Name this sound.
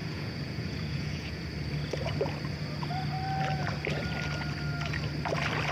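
water splashing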